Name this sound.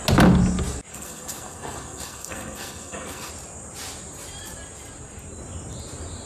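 door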